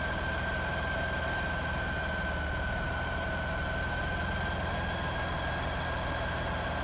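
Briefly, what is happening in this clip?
Detroit DD13 inline-six diesel engine running steadily at idle, a deep even rumble with a steady high whine over it.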